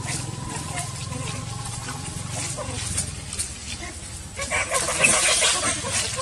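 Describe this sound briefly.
Macaques squealing and screeching in short calls at intervals during a chase within the troop.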